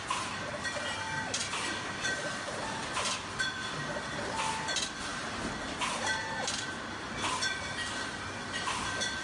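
Wine-bottle labelling line running: a steady machine noise with frequent sharp clinks of glass bottles knocking together and against the machine, some ringing briefly.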